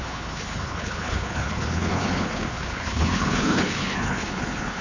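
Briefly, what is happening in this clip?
A road vehicle driving past at low speed.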